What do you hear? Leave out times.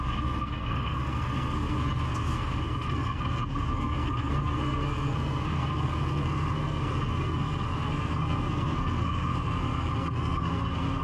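Big-block V8 of a dirt modified race car heard from inside the cockpit, running at low, steady speed on a slow warm-up lap.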